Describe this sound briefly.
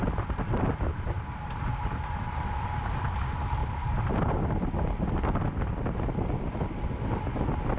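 Wind buffeting the microphone of a camera on a moving road bike, a steady low rumble mixed with tyre noise on asphalt. A thin steady whine runs underneath, and there are a few short knocks from the road.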